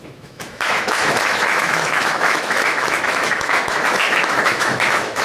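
Audience applauding, starting about half a second in and going on steadily.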